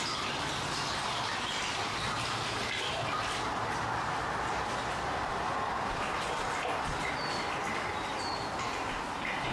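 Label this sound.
room noise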